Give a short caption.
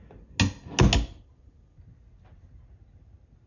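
Cabinet door being handled and shut.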